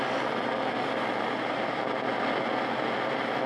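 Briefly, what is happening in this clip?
JRC NRD-545 shortwave receiver's speaker output in AM mode while the tuning knob is turned.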